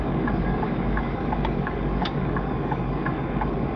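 Steady in-cab vehicle rumble with a regular ticking, about three ticks a second.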